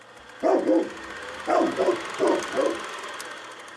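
A dog barking six times in three pairs of two, over a faint steady drone, as the sound of a studio logo intro; the sound fades out after the last pair.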